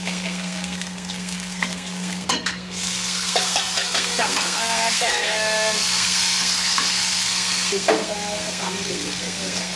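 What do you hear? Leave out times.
Onion, green chilli and garlic sizzling in hot oil in an aluminium pan while they are stirred, frying the tadka for masala Maggi.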